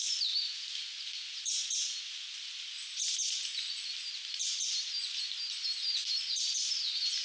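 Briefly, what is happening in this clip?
Small wild birds calling faintly in a forest.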